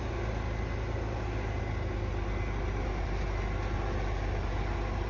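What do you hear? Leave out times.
Komatsu D20P crawler bulldozer's diesel engine running steadily while the dozer works soil.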